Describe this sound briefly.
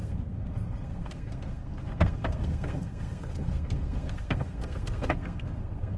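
Inside a Troller 4x4 driving slowly over a rough, eroded dirt track: a steady low rumble of engine and road.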